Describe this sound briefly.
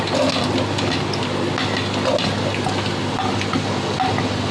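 Chopped onions dropping into hot oil in a black karahi (wok) and sizzling, with scattered sharp clicks and taps as the pieces are pushed off a plate into the pan.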